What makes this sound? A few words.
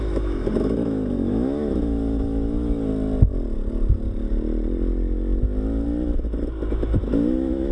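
dirt bike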